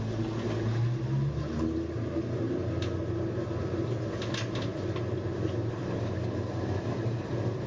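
Boat engine running with a steady hum, its low note shifting briefly about one and a half seconds in.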